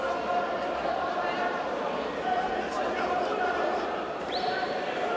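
Several people's voices calling and talking at once, unclear and echoing in a large sports hall: onlookers and corner shouts around a jiu-jitsu match.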